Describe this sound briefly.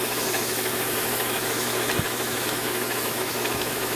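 Metal lathe running steadily with a constant hum, while abrasive paper is held against a spinning brake master cylinder piston to smooth out scratches.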